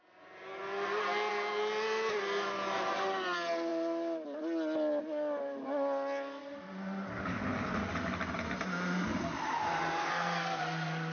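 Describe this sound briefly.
Rally car engine at full race pace, revving hard and falling back with each gear change, its pitch rising and dropping again and again. Tyres squeal through a tight hairpin.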